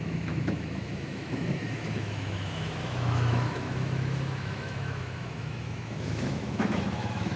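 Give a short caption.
Steady hum of a motor vehicle's engine running.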